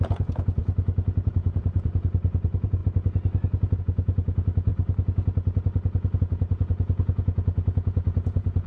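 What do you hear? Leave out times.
Side-by-side utility vehicle's engine idling steadily.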